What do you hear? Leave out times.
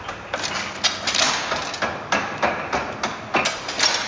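Jacquard card-punching machine punching holes in loom cards.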